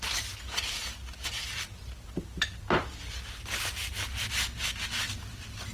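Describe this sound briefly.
A cloth wipe rubbing over the steel connecting rods of a BSA A70L Lightning crankshaft as they are cleaned, in soft intermittent swishes over a steady low hum.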